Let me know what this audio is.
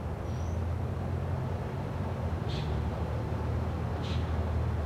Small Town at night
Recorded at night in a small town. Cars pass by, a mocking bird sings, the occasional dog barks.
ambient, atmo, atmos, atmosphere, atmospheric, background, background-sound, birds, California, cars, field-recording, nature, noise, soundscape, suburb, suburban, town, traffic, white-noise